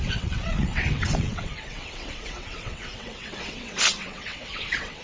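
Sonali chickens clucking in their pens, scattered short calls. A low rumble fills the first couple of seconds, and a single sharp click about four seconds in is the loudest sound.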